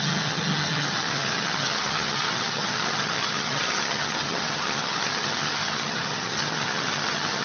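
Steady wet hiss of a slow-moving vehicle's tyres on a rain-soaked dirt road, with a few faint ticks of grit. A low engine rumble fades out in the first second.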